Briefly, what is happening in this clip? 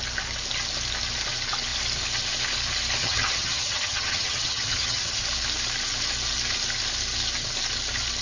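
Breaded fish fillets deep-frying in a pot of hot oil.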